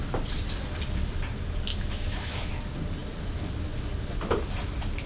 Quiet sounds, Den Haag, Nederland - Quiet sounds in the library
Quiet sounds in the reading room of the Central Library in The Hague.
Binaural recording.